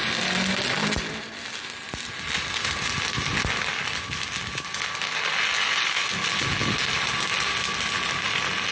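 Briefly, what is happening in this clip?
Stick (MMA) welding arc from a Multipro TIG 200A-SA DC inverter welder, burning a 4 mm electrode at about 95 amps: a continuous crackling hiss.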